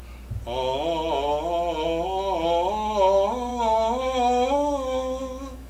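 A man's voice singing a wordless vocal warm-up sequence with skips: short groups of held notes that leap over the middle note, each group starting a little higher.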